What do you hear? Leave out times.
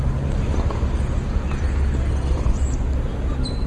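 Wind buffeting the microphone outdoors, a steady low rumble that rises and falls, with small birds chirping in the background.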